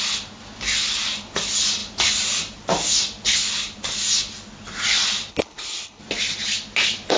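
A hand rubbing back and forth across the flat top of a wooden block in a dozen or more quick strokes, about two a second, with a few shorter, sharper scrapes near the end.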